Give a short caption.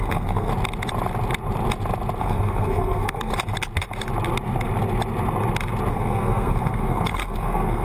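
Bicycle front tyre rolling on asphalt, picked up by a camera mounted on the fork: a steady road rumble and hiss with many short knocks and rattles from bumps.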